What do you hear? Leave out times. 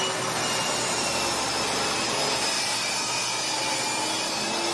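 A few light knocks.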